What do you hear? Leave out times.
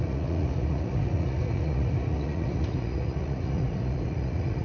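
Simulated Airbus A320 engine and runway-roll rumble under reverse thrust and manual braking during a rejected takeoff.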